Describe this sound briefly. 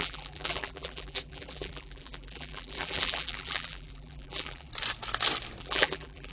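Foil wrapper of a 2017 Panini Certified football card pack crinkling and tearing as it is pulled open by hand, in irregular rustles and crackles.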